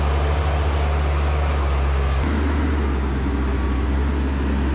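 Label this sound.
telehandler engine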